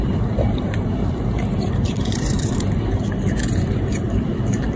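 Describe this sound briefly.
A cat crunching and chewing a capelin treat from a stainless steel bowl, with irregular crisp crunches, close to the microphone.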